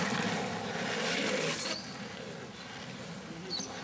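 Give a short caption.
Longboard urethane wheels rolling and sliding on asphalt.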